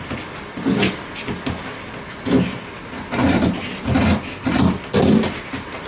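Denim fabric rubbing and rustling as it is handled, in about six irregular strokes that are loudest a little before the end.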